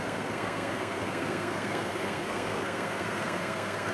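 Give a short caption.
FMWorld WD102PRO tracked rice combine harvester running under load as it cuts and threshes rice, a steady mechanical din of engine and threshing gear.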